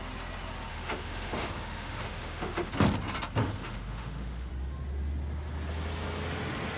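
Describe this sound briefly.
Side-loading garbage truck running at the kerb.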